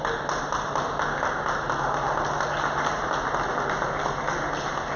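Hand-clapping, a steady run of about four claps a second that is loudest at first and fades out near the end, over a steady low hum.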